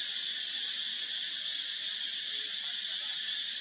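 Steady insect chorus in the forest trees: a dense, unbroken high-pitched buzzing hiss.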